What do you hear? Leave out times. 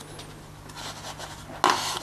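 Plastic shipping bag crinkling as it is handled.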